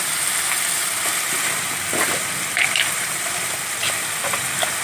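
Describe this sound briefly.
Potatoes, onion and tomato masala frying in a steel kadai with a steady sizzle.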